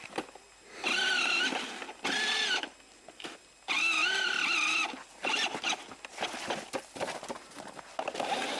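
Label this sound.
child voice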